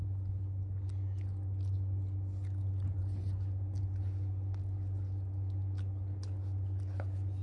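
Close-miked mouth sounds of eating saucy fried chicken by hand: chewing and biting with small wet clicks, over a steady low electrical hum. The sound drops out briefly near the end.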